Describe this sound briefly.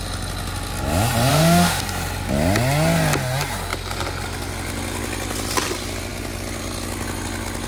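Gas chainsaw making a felling cut at the base of a tree, its engine pitch repeatedly dropping as the chain bogs down in the wood and climbing again, in two spells of cutting. Under it a compact tractor's diesel engine runs steadily as its loader pushes the trunk.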